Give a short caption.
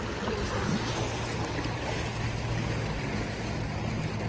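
An engine running steadily with a low, even hum, under a continuous rushing hiss.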